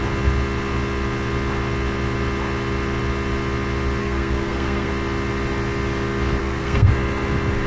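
Steady electrical mains hum with a buzz, the background of the recording. A single short low thump about six and a half seconds in.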